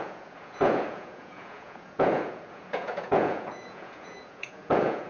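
A series of about six sharp bangs or knocks at uneven intervals, each ringing out briefly before the next.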